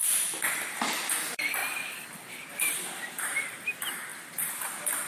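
Table tennis balls clicking off paddles and tables in an uneven rally, each click fading slowly in a large hall.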